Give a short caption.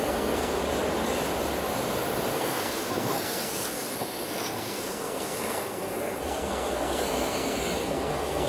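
Steady din of a busy indoor exhibition hall, a continuous wash of crowd and machine noise with no pauses.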